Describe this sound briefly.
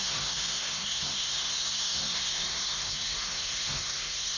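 Steam locomotive 3016 moving off from a standstill, hissing loudly as steam blows from its open cylinder drain cocks, with exhaust beats that come quicker as it gathers way.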